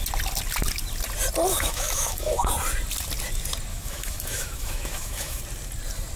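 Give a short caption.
Wet mud and muddy water splashing and squelching in shallow water as a heap of mud is dumped from a sack and worked over by hand, with irregular splats and trickling throughout.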